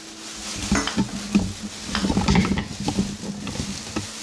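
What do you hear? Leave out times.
Kitchen dishes and utensils clinking and knocking as they are handled.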